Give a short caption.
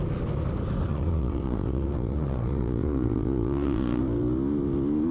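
2024 Kawasaki KX450X's 450 cc single-cylinder four-stroke engine running hard under race throttle. The revs climb and drop over and over as the rider works the throttle and gears.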